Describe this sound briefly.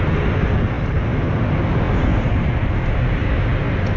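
Steady road traffic noise and vehicle engines running while travelling along a busy city street.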